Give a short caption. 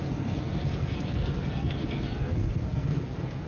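Wind buffeting the phone's microphone, a steady rough rumble, with faint voices of people in the background.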